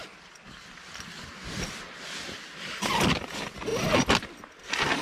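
Tent door zipper being pulled open in several long pulls, loudest in the second half, with the nylon tent fabric rustling.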